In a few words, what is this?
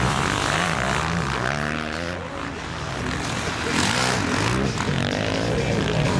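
motorcycle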